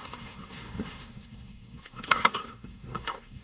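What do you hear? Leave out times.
Steady high-pitched chirring of crickets.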